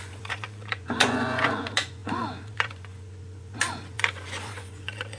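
Scattered light clicks and plastic handling noises from a radio-controlled Dalek toy and its remote as it is handled and checked, with a few brief pitched sounds about half a second in.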